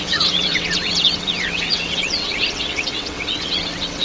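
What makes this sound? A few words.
birds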